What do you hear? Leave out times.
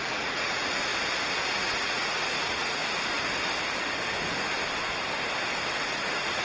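Waterfall rushing steadily: an even, unbroken wash of falling water with no changes.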